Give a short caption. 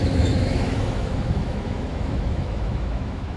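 A motor vehicle passes close by on the street.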